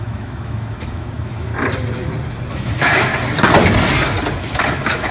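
Forklift engine running steadily, then about three seconds in a loud crash followed half a second later by a louder bang and clatter as the pickup truck it was holding up drops back onto its wheels.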